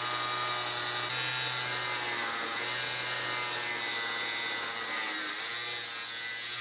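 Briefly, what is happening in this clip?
Angle grinder on a chop stand cutting through steel bar with a 1.2 mm abrasive cut-off disc, a steady motor whine with grinding hiss whose pitch sags slightly under load.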